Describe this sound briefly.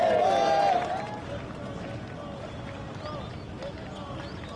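A sharp crack of a baseball bat striking the pitched ball.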